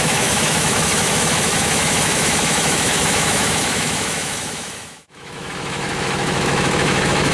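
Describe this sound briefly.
Band sawmill running on a stationary engine, its blade cutting lengthwise through a gmelina log. The engine hum is steady throughout, with the hiss of the cut rising over it at times.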